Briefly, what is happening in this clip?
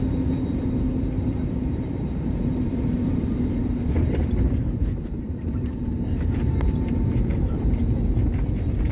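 Airliner cabin noise during taxi after landing: a steady low rumble of the engines and the wheels rolling.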